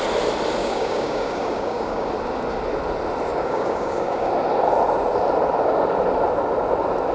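Rhaetian Railway train running across a viaduct, heard from a distance: a steady rolling noise that swells slightly about five seconds in.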